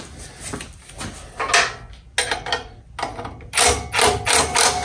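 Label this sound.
cordless drill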